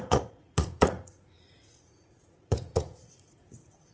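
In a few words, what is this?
knife sharpening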